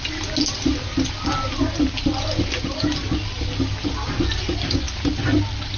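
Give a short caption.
Potato cutlets deep-frying in hot oil in a kadhai, the oil bubbling and crackling steadily.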